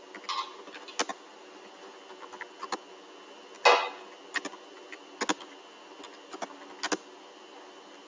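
Computer keyboard keys clicking irregularly as a short message is typed, a few keystrokes a second, with one louder knock about three and a half seconds in.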